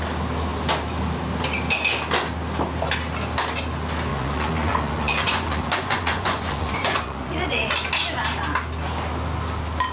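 Kitchen clatter: metal utensils and dishes clinking and knocking at irregular intervals, over a steady low hum.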